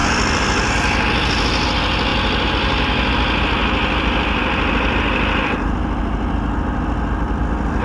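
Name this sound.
tractor engine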